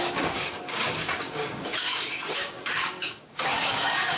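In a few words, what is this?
engine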